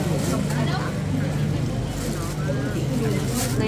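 Indistinct voices of people talking, over a steady low hum like an engine running.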